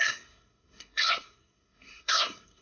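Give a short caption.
French bulldog puppy barking.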